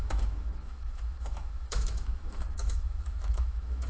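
Typing on a computer keyboard: irregular key clicks over a low steady hum.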